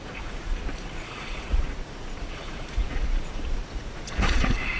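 Water splashing as a hooked smallmouth bass thrashes at the surface while being landed, with a few separate splashes and the loudest cluster near the end.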